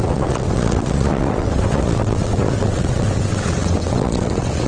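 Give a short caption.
Motor scooter's engine running under way, with wind buffeting the microphone.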